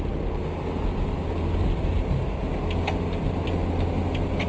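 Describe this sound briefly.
Car cabin noise while driving on a highway: a steady low rumble of road and engine.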